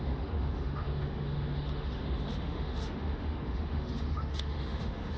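Volkswagen T3 bus engine running as the van rolls slowly at low speed: a steady low rumble, with a low hum in the first couple of seconds.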